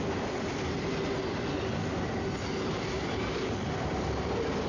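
Freight train autorack cars rolling past close by: a steady rumble and clatter of steel wheels on the rails, with a faint steady whine under it.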